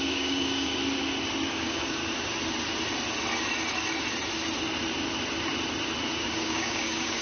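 Wood-turning machine running steadily, a motor hum with a high whine over a hiss, as a wooden garden-rake handle is sanded smooth against it with sandpaper.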